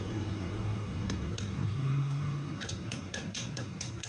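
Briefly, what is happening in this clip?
Sharp metallic clicks of steel pliers gripping and working the pivot pin of a motorcycle double stand: a run of about seven quick clicks, two more.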